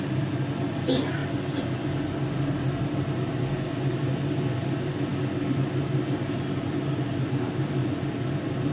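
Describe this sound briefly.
A steady low mechanical hum.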